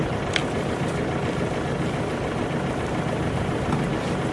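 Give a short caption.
A steady low engine rumble, as of an idling vehicle.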